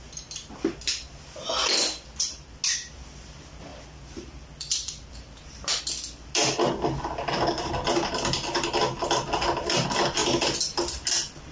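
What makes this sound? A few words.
ratchet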